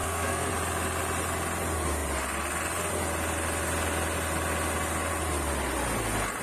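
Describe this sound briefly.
Isuzu diesel truck engine running at idle.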